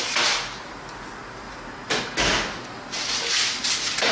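Metal baking sheet and oven rack being pulled out of an oven: a series of scrapes and clattering knocks, with one duller thump about two and a half seconds in.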